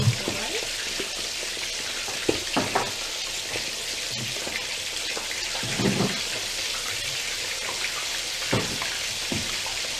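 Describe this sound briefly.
Chicken pieces coated in tapioca starch and rice flour deep-frying in hot oil in a pan.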